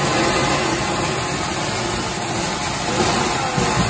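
A ground fountain firework (flower pot) spraying sparks with a loud, steady hiss.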